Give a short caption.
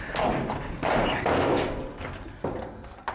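Knocks and clunks of hands and a screwdriver handling a washing machine's cabinet and opened control console. There are about half a dozen separate knocks.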